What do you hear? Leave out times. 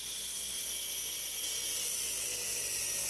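Masonry saw cutting concrete block.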